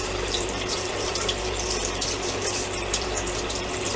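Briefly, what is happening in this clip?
Straight razor scraping through lather and stubble in short strokes, heard as faint crackling ticks over a steady rushing noise with a low hum.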